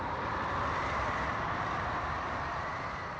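Steady wash of ocean waves that begins to fade out near the end.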